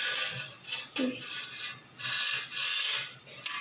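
Rasping rubs and scrapes as items are handled, with two light knocks near the end.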